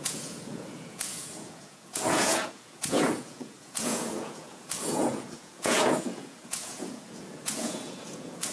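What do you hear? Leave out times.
Pulsair wand pulsing compressed air into fermenting grape must.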